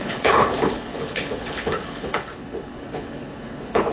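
A few light metallic clicks and clinks from tin cans being handled and a hand-held manual can opener being fitted and worked on a can. The sharpest click comes about half a second in.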